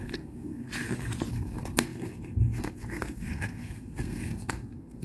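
Pages of a small paper instruction booklet being turned and handled, soft rustling with a few sharp paper flicks, one about two seconds in and another near the end.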